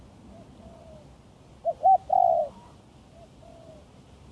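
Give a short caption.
Spotted dove cooing.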